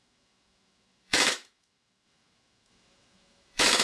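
KWA MP7 gas-blowback airsoft submachine gun firing two short full-auto bursts, each a quick rattle of shots and bolt cycling. The first comes about one and a half seconds in and the second, slightly longer, near the end.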